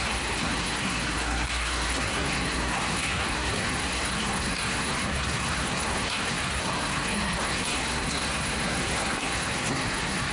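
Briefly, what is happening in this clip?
Horizontal flow-wrap packing machine running as it wraps cookies in film.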